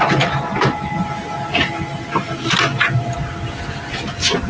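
Desktop printer running faintly: a steady whir with scattered clicks and taps as it feeds and prints a sheet.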